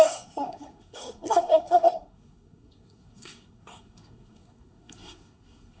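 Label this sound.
baby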